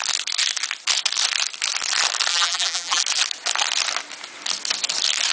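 Foil wrapper of a football trading-card pack being torn open and crinkled in the hands: a dense run of crackles and rustles with short pauses.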